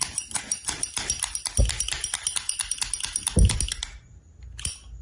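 Zippo lighter shaken hard with its lid shut, giving a fast, even metallic rattle of about eight clicks a second for some four seconds, with a couple of duller knocks. About a second later comes one more click as the lid is flipped open. The insert is held in the case by a piece of plastic bag, the 'bag trick'.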